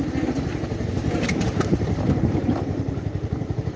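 Motorcycle engine running at low speed while the bike is ridden over a rough dirt track, with a few sharp clicks about one and a half seconds in.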